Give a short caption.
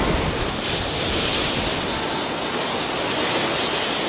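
Ocean surf breaking on the shore: a continuous rush of water that swells and eases with each wave, with wind rumbling on the microphone.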